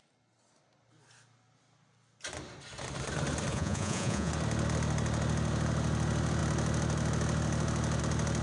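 Mobile lighting tower's generator engine starting: after a quiet couple of seconds the starter cranks briefly, the engine catches and within about a second settles into a steady, even run.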